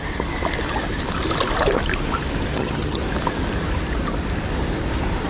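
Sea water lapping and sloshing around a paddleboard, a steady noisy wash with a few faint knocks, the clearest about two seconds in.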